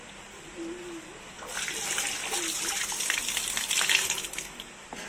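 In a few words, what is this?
tap water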